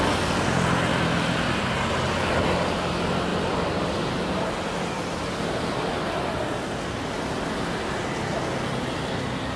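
Boeing 777-300ER's GE90 jet engines and rushing rollout noise as the airliner decelerates down the runway just after touchdown, a steady low drone under a broad rush that eases off over the first several seconds as it slows.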